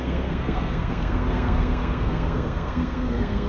Berlin: Vermessungspunkt Friedelstraße / Maybachufer - Klangvermessung Kreuzkölln ::: 21.06.2012 ::: 22:55